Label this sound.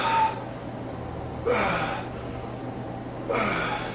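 breathing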